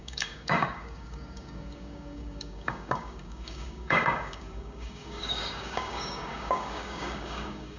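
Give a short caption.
Wooden spatula scraping thick vegetable pisto out of a frying pan into a glass oven dish, with sharp knocks of utensil and pan against the glass.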